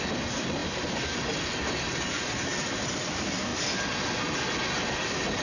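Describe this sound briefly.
Norfolk Southern mixed freight train's tank cars and covered hopper rolling past, a steady rumble of steel wheels on the rails.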